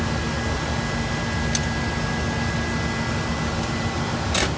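Steady low hum with fan-like noise, broken by sharp clicks from the metal UPS cabinet and its battery wiring being handled: a faint one about two seconds in and a louder one near the end.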